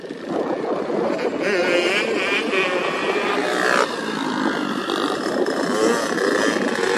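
Motocross bike engines revving, their pitch wavering up and down as the throttle opens and closes, with more than one engine note overlapping and one sharp rise about four seconds in.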